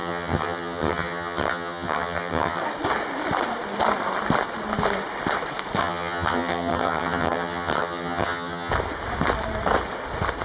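Footsteps of a hiker walking along a trail, a steady rhythm of about two steps a second.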